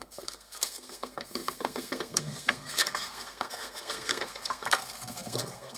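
Paper wrapping crinkling and rustling as it is torn open and unrolled from a rubber printer roller, in dense irregular crackles with a few sharper snaps.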